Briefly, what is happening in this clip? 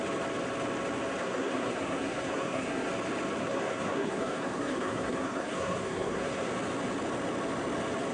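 Large Monarch engine lathe running steadily with its chuck spinning, a constant loud machine drone with a few steady tones and a faint high whine.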